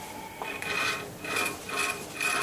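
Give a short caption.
A hen's egg-laying cackle.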